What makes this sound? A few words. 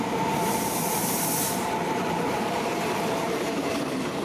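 train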